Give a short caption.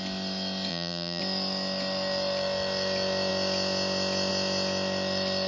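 Portable milking machine's electric motor and vacuum pump running steadily with a constant hum.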